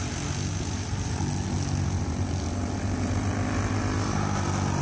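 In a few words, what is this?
go-kart engine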